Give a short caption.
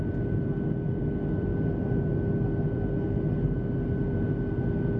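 Jet airliner engine and airflow noise heard inside the cabin, steady and loud.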